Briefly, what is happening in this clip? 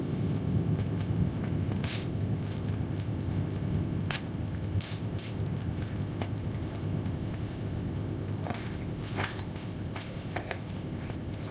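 Plastic parts of a toy gun clicking and rattling in the hands as it is being assembled: scattered small clicks over a steady low hum.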